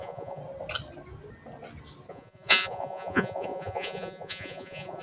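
Stone pestle (ulekan) working in a stone mortar (cobek): one sharp stone-on-stone knock near the middle, then soft squishy clicks as tomato wedges are pressed and crushed into coarse chili sambal.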